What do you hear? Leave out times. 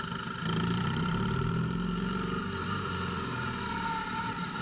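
Motorcycle engine running under way, its pitch rising and falling as the bike accelerates and eases off.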